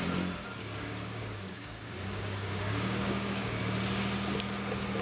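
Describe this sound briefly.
Full-size Ford 4x4's engine running under throttle as the truck crawls up a rock ledge.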